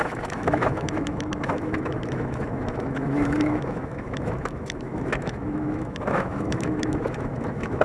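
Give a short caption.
Rallycross car heard from inside the cabin on a gravel run: the engine revs up and down through the corners while loose gravel rattles and pings against the underbody.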